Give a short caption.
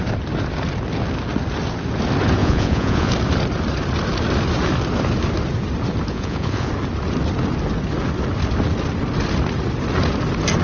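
Strong wind and driving rain battering a tent, with heavy gust rumble on the microphone and a dense crackle of rain on the fabric.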